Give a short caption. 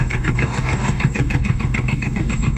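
Field Marshall tractor's single-cylinder two-stroke diesel engine idling, a rapid, even run of beats that holds steady throughout.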